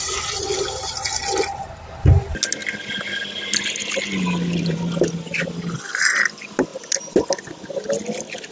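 Hot water poured from an electric kettle into a glass beaker of connector pins, a steady splashing pour lasting about two seconds. Then a single knock and scattered small clicks and splashes.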